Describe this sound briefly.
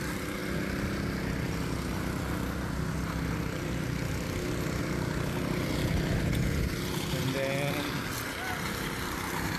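Engine-driven power trowel running with a steady hum as it finishes a fresh concrete slab.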